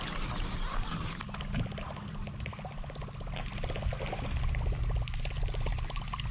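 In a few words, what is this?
boat motor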